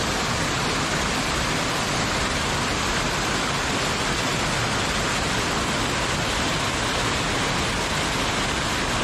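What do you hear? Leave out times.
Steady rush of a waterfall, an even wash of falling water.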